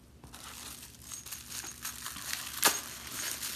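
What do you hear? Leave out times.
Pink plastic bubble wrap crinkling and rustling as gloved hands unwrap a small metal part.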